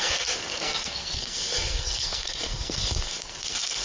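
Elephant garlic being pulled up by hand out of loose soil: scattered crackles of earth and roots giving way, with soft thuds and a low rumble from about two to three seconds in.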